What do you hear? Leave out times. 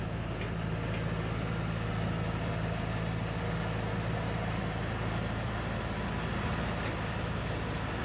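John Deere 240 skid steer's 2.9 L three-cylinder diesel engine running steadily with a deep hum while the machine drives, turns and works its loader arms.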